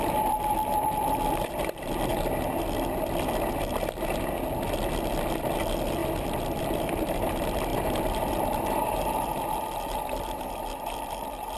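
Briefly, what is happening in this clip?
Steady rushing and rumbling of a Trek Rumblefish mountain bike descending a dirt trail: wind buffeting the camera microphone over tyre noise on dirt and leaves.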